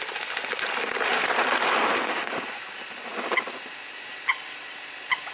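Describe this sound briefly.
Eurasian coots splashing and pattering across the water in a territorial chase.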